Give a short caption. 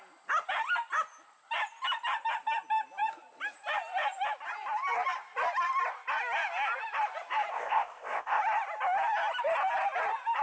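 Pack of boar-hunting dogs barking and yelping over one another, almost without a break.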